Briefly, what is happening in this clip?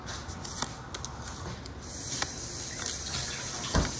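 Handling of trading cards and booster-pack wrappers: faint rustles and clicks.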